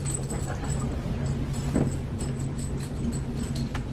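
A dog moving about close by and the rustle of a heavy wool coat being pulled on, with faint small clicks throughout and a soft knock about two seconds in.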